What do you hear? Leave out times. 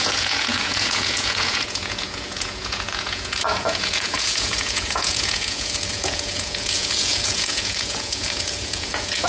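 Pasta shells stirred and scooped with a wooden spoon.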